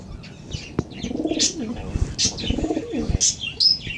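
Pigeons cooing, with two low, arching coos about a third and three-quarters of the way through, over many short high-pitched bird chirps.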